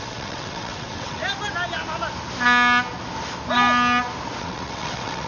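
A boat's horn sounding two short blasts about a second apart, over a steady low engine hum from the small craft under way.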